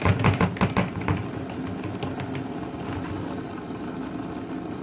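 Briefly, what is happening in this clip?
Red fidget spinner spinning on a tabletop: a steady whir that slowly fades as it winds down and stops.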